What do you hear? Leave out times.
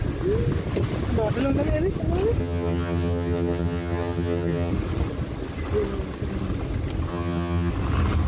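Low rumble of a safari vehicle driving along a forest track, with wind buffeting the microphone.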